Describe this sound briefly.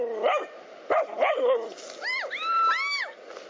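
Dogs barking at a snake in a string of short, sharp barks.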